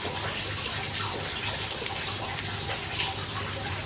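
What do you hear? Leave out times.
Turkey breast sizzling on a grill over glowing hardwood charcoal: a steady hiss with a few small, scattered crackles.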